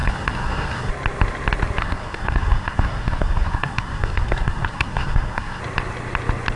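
Motorcycle on the move: a steady low rumble of engine and road noise, with many short, irregular clicks and crackles over it.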